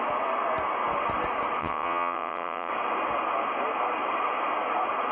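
Trio R-1000 shortwave receiver's loudspeaker giving steady hiss and static of the 80-metre band, heard through the set's narrow audio, with no clear voice coming through.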